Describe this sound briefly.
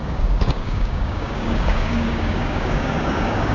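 Road traffic noise along a busy city street.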